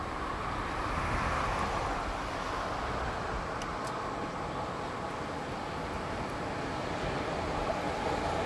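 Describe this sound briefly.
JR Freight EF66 electric locomotive hauling the Toyota Long Pass Express container train, approaching and passing.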